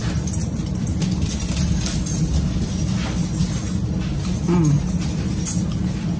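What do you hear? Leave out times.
A pet dog whining in a few short, falling whimpers, with close mouth sounds of chewing in between.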